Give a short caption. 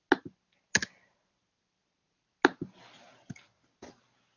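A handful of faint, single clicks from a computer keyboard and mouse, spaced out with pauses, as short numbers are entered into form fields.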